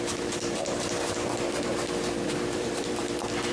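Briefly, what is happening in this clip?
A felting needle being jabbed repeatedly into wool over a burlap-covered felting pad: faint, rapid, irregular ticks, with a steady low hum underneath.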